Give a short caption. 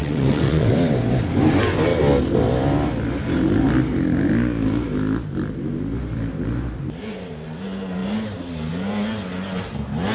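Enduro dirt bike engines revving hard on a steep, loose hillclimb, the pitch rising and falling again and again as the riders work the throttle for grip.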